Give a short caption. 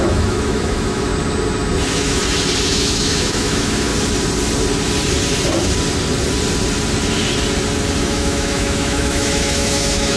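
Summit Smartcut CNC combination lathe running a facing cycle in automatic mode: a steady machine hum with several held tones.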